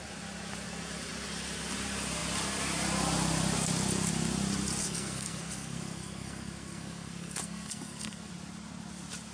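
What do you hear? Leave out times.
A motor vehicle passing by.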